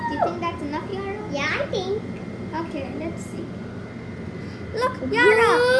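Children's voices: brief exclamations and vocal noises without clear words, ending in a long drawn-out voiced call near the end.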